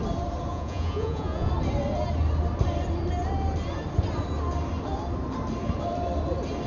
public swimming pool, st. gallen
the last day of the season at the public swimming pool.
recorded aug 31st, 2008.